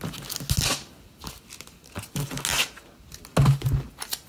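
Masking tape being peeled off the edge of a board mailer in a few short rips, the loudest about a second in and near the end.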